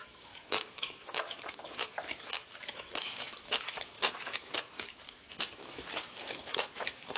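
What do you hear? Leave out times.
Close-miked chewing of a mouthful with crisp, rapid crunching: crunchy julienned radish salad and garlic eaten with grilled beef.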